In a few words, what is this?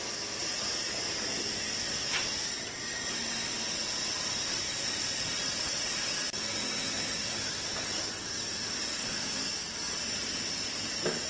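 machine drone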